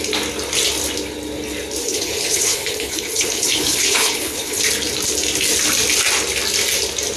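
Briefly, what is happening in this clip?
Water spraying from a handheld shower head onto a wet golden retriever's coat: a steady rush that swells and dips as the spray is moved over the dog.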